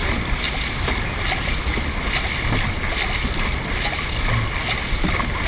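Dragon boat crew paddling in unison: a steady rhythm of paddle strokes catching and pulling through the water over a constant rush of water along the hull.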